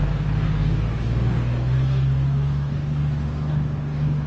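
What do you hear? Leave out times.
Toyota LandCruiser Troopcarrier's engine running as it drives, its pitch stepping up and down several times.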